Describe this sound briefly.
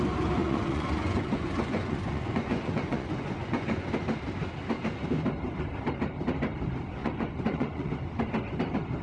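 Freight train of empty flat container wagons rolling past close by, hauled by a diesel locomotive, with a steady run of wheel clicks over the rail joints.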